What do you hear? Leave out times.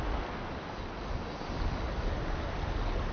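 Wind buffeting the microphone, a steady low rushing noise, over the wash of the sea.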